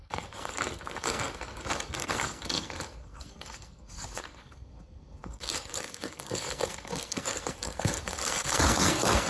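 Plastic poly mailer bags crinkling and rustling as they are handled and cut open with scissors. The crinkling pauses briefly about halfway through, then resumes and is loudest near the end.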